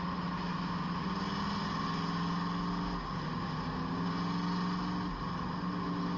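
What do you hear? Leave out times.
Superstock stock car engine at racing speed, heard from inside the cockpit, its pitch falling and rising several times through the laps.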